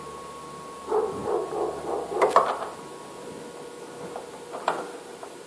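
A dog whining and yapping for about two seconds, from about half a second in, among sharp metallic clinks from work on a drill press, with another clink about four and a half seconds in.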